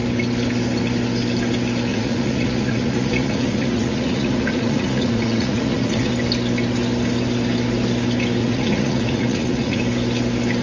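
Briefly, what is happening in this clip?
Steady electric hum of an aquarium pump with water bubbling and trickling over it.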